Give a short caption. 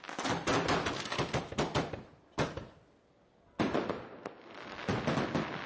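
Aerial fireworks going off: a run of loud bangs from bursting shells over dense crackling, a brief lull, more bangs.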